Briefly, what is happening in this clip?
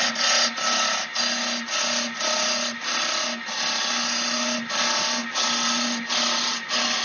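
Wood lathe spinning an areca palm trunk while a gouge cuts into it.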